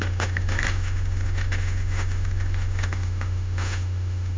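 Clear plastic shrink wrap being peeled off a steelbook case and crinkled in the hand: irregular crackling and tearing, with a louder crinkle near the end.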